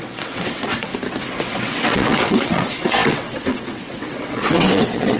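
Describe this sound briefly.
Large cardboard model-kit box being tipped over and its inner box pulled out: cardboard scraping, rustling and a few knocks.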